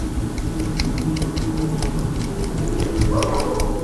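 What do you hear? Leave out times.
A fine metal pick scraping glue off a small metal part of an iPhone Face ID module.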